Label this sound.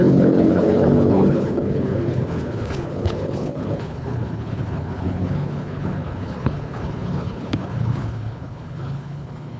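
vehicle engine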